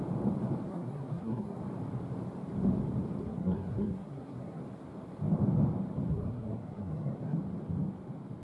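Rolling thunder rumbling continuously, swelling sharply about five seconds in, then dying down.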